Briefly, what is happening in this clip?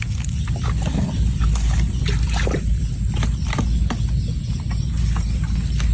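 Steady low rumble, with scattered sharp clicks and wet knocks as a bamboo tube eel trap is handled and tipped to shake the eels out into a woven basket.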